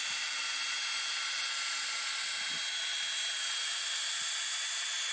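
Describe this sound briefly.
Cordless drill running at a steady speed, spinning a 3-inch black foam polishing pad loaded with polishing compound against a plastic taillight lens. It gives an even motor whine that holds the same pitch throughout.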